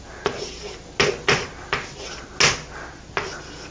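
Chalk writing on a blackboard: about six sharp taps and short scratches, spaced irregularly, as characters are chalked on the board.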